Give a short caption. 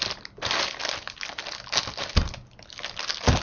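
Plastic packaging crinkling and rustling in irregular bursts as it is handled and opened by hand.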